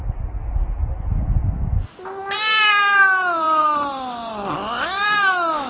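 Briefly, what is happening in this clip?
A black cat yowling close up: a long drawn-out caterwaul falling in pitch, a shorter rising-and-falling one, a brief call.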